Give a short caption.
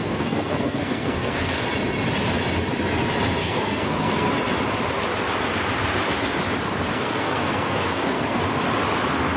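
Freight cars (covered hoppers, tank cars and boxcars) rolling past at speed, steel wheels clacking over the rail joints with a steady rumble. A thin squealing tone from the wheels comes and goes.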